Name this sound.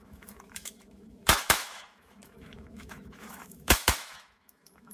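pistol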